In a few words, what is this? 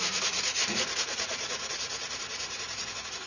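rasping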